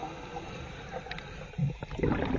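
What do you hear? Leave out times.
Scuba regulator breathing underwater.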